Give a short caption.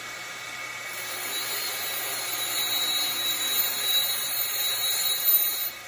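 Surface grinder running, its wheel spindle and motor humming steadily while the grinding wheel works an aluminum workpiece.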